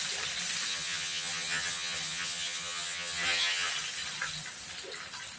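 Hot cooking oil in a wok sizzling and crackling around pieces of fried chicken as they are turned and lifted out. The sizzle dies down toward the end as the last piece leaves the oil.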